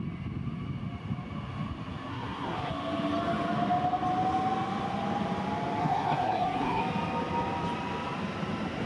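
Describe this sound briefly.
Class 442 Talent 2 electric multiple unit accelerating past on the track, its traction motors whining in several tones that rise steadily in pitch as it gathers speed, over the rumble of wheels on rail.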